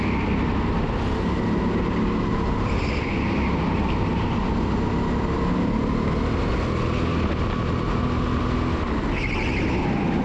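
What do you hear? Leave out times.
Onboard sound of a 270cc kart engine running under racing load through a lap, its pitch rising on the straights and dropping into the corners.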